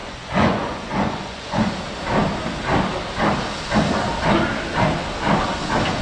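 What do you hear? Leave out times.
LMS Fowler 3F 'Jinty' 0-6-0 tank engine No. 47406 running in.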